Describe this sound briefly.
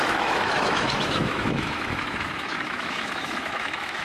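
Massey Ferguson tractor towing a loaded trolley driving past.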